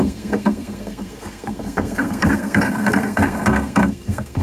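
Quick irregular clicks and knocks of plastic pipe fittings being handled against a plastic filter barrel while a nut is fitted onto a tank connector at its back, busiest in the middle, over a steady low hum.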